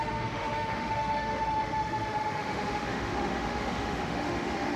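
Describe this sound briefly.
Fire engine's siren sounding one long wailing tone whose pitch falls slowly and steadily, over the truck's low engine rumble.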